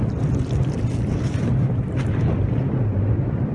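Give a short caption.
Fishing boat's engine running steadily as a low hum, with wind buffeting the microphone.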